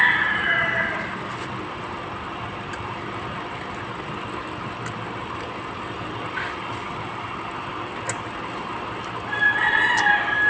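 A rooster crowing twice: one crow right at the start and another near the end, each about a second long, over steady background noise.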